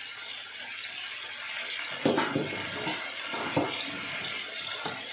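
Cabbage, onion and sliced hot dogs sizzling in a hot frying pan as soy sauce is poured in: a steady hiss, with a few sharp knocks.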